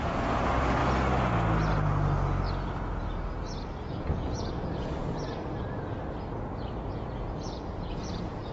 Berlin: Vermessungspunkt Maybachufer / Bürknerstraße - Klangvermessung Kreuzkölln ::: 24.05.2011 ::: 10:33
Berlin, Germany